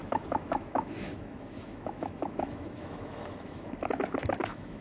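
Abyssinian guinea pig right at the microphone, making runs of short, sharp clicks and taps: a quick string in the first second, a few more around two seconds, and a dense flurry at about four seconds.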